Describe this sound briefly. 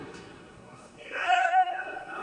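Martial-arts yells (kihaps) from sparring Tang Soo Do competitors echoing in a gym.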